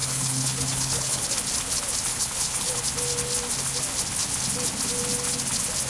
Impact Sprinklers on Potatoes
Impact sprinklers irrigating .6 m tall potato plants. This is a field recording taken in Idaho, USA, on July 20, 2021. Recorded with Tascam DR-05X.
potato-irrigation, sprinkler, impact-sprinklers-on-potatoes, field-recording, irrigation, impact-sprinkler